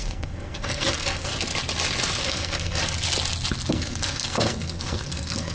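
Small clear plastic zip-top bag crinkling and crackling as it is picked up and handled.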